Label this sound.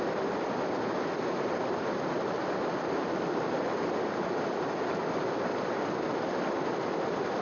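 stream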